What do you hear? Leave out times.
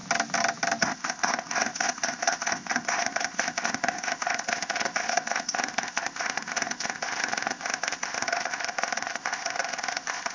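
Rainwater dripping and trickling into plastic buckets and a plastic watering can: a dense, fast patter of drops. A steady hum runs underneath.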